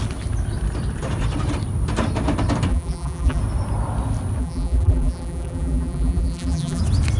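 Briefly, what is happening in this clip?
Outdoor ambience.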